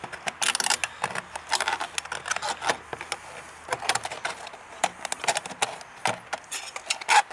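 Victorinox scissors shearing through the thin sheet steel of a tin can: an irregular run of short metallic snips and crunches as the blades bite and close.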